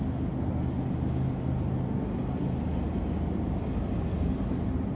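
Steady low hum of refrigerated meat display cases, several low tones held evenly over a light hiss.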